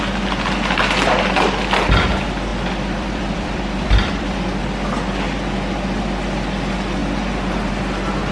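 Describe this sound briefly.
Paper bag of Maseca instant corn flour being torn open and crinkled.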